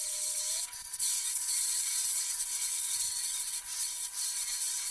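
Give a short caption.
Wood lathe spinning a wood-and-resin vase while a hollowing tool cuts inside it: a faint steady cutting hiss over a low hum, with two brief dropouts.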